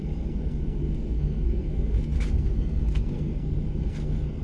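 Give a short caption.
Passenger-cabin noise of a Jet2 airliner taxiing: a steady low drone from the jet engines and a rumble from the wheels on the concrete, with a few faint clicks.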